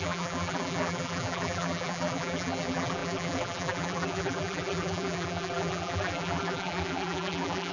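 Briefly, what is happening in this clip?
Tracked rice combine harvester's engine and machinery running loud and steady at working speed, with a steady whine held throughout.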